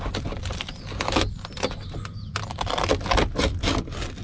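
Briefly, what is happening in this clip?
Metal cooking tools clinking and tapping: tongs knock against a small steel tray and the cookware on a table, with scattered sharp clicks.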